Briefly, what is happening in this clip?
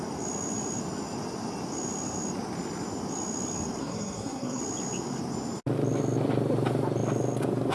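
Outdoor ambience: a steady even hiss.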